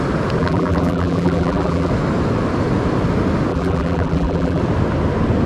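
Steady wind rushing and rumbling on the microphone, mixed with the wash of surf, with a couple of faint ticks about half a second in.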